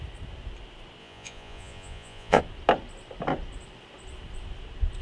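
Three sharp knocks in quick succession in the middle, with a few faint clicks around them: metal hand tools being handled as work on the engine fasteners begins.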